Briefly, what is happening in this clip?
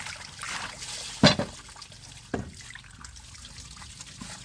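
Water trickling steadily.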